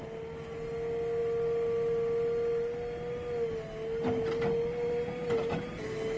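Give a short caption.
JCB 3DX backhoe loader digging with its backhoe bucket: diesel engine and hydraulics working under load with a steady high whine.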